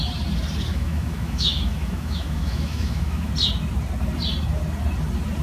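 A small bird's short, high, falling chirps, repeated roughly once a second, over a steady low rumble.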